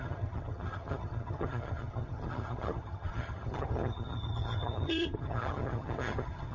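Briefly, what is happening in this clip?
An adventure motorcycle running at low speed in gear down a rocky dirt trail: steady rapid engine pulsing mixed with the rattle and knocks of the bike over loose stones, heard from on board.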